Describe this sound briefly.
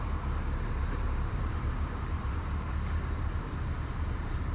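Steady noise of a C-17 Globemaster III and its loading: a deep rumble of engines in the cargo hold while a HIMARS launcher truck rolls aboard.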